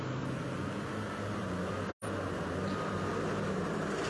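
Steady low hum of motor vehicle engines on the street, with the sound dropping out completely for a moment just after two seconds in.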